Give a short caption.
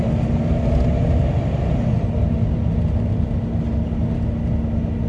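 Bus engine and drivetrain heard from inside the passenger saloon as the bus drives along, running steadily, with the engine note rising and falling a few times as it accelerates and changes gear.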